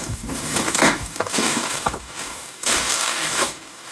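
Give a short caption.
A cardboard shipping box being opened: packing tape slit with a utility knife, the flaps pulled back, and crumpled plastic-bag packing rustling and crinkling as it is lifted out.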